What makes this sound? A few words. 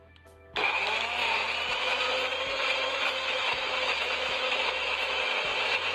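blender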